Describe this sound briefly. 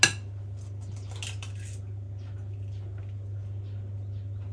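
Kitchen utensils and dishes knocking and clinking on a counter during baking prep.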